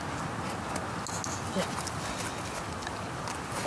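A hand-held dog-training clicker clicking twice in quick succession, about a second in, marking the dog's correct response in clicker training.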